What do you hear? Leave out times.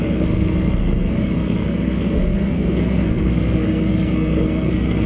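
John Deere 75D excavator's diesel engine running steadily while the hydraulics work the boom and bucket, heard from inside the cab.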